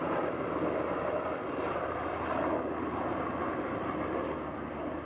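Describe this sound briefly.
Low pass of a military formation: an HC-130J Hercules's four turboprop engines and the rotors of two HH-60G Pave Hawk helicopters, loud and steady.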